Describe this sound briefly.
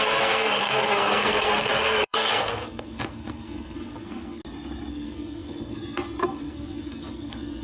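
Electric blender running at speed, blending kale and fruit into a smoothie, its motor pitch wavering.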